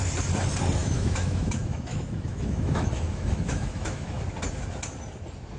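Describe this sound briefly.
Freight train of covered hopper wagons rolling past: a steady low rumble of steel wheels on rail, with repeated sharp clicks and knocks as the wheels cross rail joints.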